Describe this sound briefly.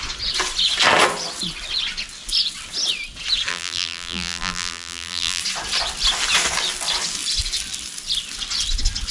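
Many small birds chirping in quick, overlapping short calls.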